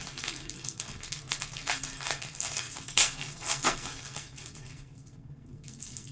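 Foil wrapper of a trading-card pack crinkling as it is torn open by hand, with the sharpest rips about halfway through. The crinkling dies down afterwards, with a little more near the end.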